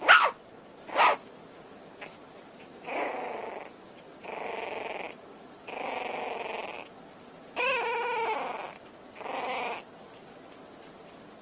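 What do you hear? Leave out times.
Young puppies squeaking and whimpering.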